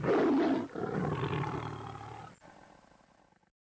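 Lion roar: a loud first burst, then a longer roar that fades away and stops abruptly.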